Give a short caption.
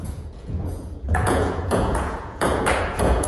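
Table tennis ball clicking off paddles and table in an echoing hall.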